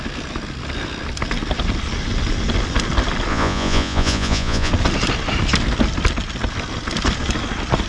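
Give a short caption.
Mountain bike rolling down a rocky dirt singletrack: tyres crunching over dirt and stones, with scattered clicks and rattles from the bike and wind rumbling on the on-bike camera's microphone.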